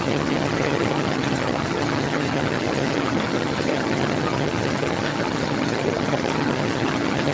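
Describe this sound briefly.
Shallow rocky stream running steadily over stones.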